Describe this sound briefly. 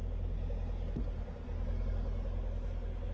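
Dodge Durango R/T's 5.7-litre Hemi V8 idling with a steady low rumble.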